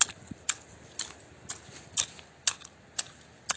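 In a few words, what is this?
hoe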